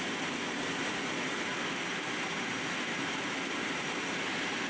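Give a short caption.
FPC laser cutting machine running: a steady, loud rush of air from its fans and fume extraction, with no rhythm or tone.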